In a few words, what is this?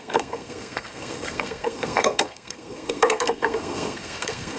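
ratchet wrench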